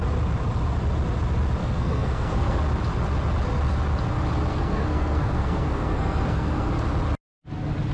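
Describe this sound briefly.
Tour boat's engine running steadily, a loud low rumble heard from on board.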